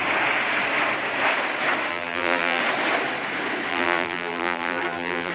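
Steady rushing jet noise from a formation of nine Canadair CT-114 Tutor jets, each powered by a single J85 turbojet, flying past overhead.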